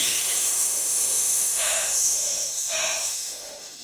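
A loud hissing noise that fades away gradually over about four seconds, with two faint short sounds in it about two and three seconds in.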